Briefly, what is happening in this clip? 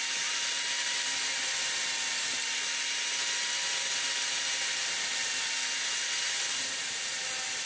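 Electric angle grinder with a thin abrasive disc grinding a steel blade blank: a steady whine over a grinding hiss.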